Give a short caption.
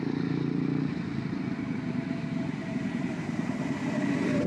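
Double-deck V-set intercity electric train pulling into the platform, its running noise growing louder as it comes alongside.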